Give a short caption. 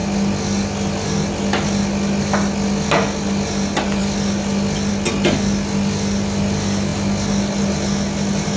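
Steady hum of a rolled-ice-cream cold-plate machine's refrigeration compressor, with sharp clicks and scrapes of a metal spatula against the steel pan as the frozen cream is scored and rolled.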